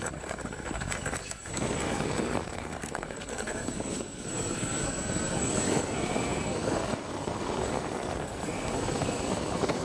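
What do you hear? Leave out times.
Radio-controlled model airplane in flight, its motor whine gliding up and down in pitch over a steady rushing noise.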